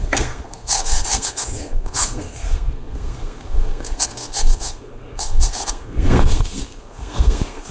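Pencil sketching on drawing paper: a series of short, scratchy back-and-forth strokes laying in straight construction lines.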